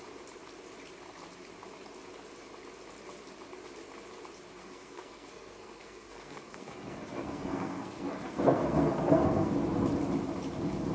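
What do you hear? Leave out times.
Steady rain with thunder.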